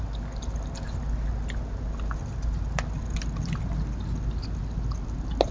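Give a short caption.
A raccoon eating from food dishes on the ground: irregular small clicks and crunches of chewing and of the dishes being nosed, over a steady low hum.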